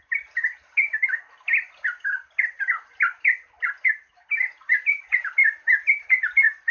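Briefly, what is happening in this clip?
Yellow-vented bulbul (trucukan) calling in a fast, continuous run of short bubbly chirps, the call used to lure or rouse rival bulbuls.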